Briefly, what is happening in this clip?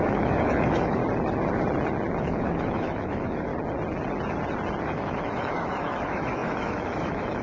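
Dense, continuous barrage of Spring Festival fireworks and firecrackers from many directions at once, blending into a steady rumbling crackle with no single bang standing out.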